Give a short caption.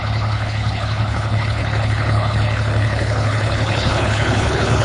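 Fiat 480 tractor's diesel engine running steadily with a low hum while pulling a seed drill.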